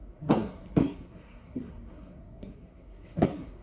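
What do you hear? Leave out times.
Sharp plastic clacks and knocks of mini hockey sticks hitting the ball and the floor during play.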